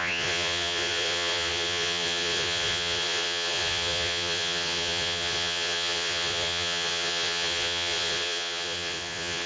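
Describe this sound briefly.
Russell Hobbs electric hand mixer whisking egg whites in a glass bowl, whipping them to soft peaks.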